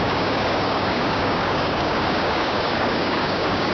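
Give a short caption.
Harley-Davidson Shovelhead V-twin running steadily at cruising speed, heard from the rider's seat under heavy wind rush on the microphone.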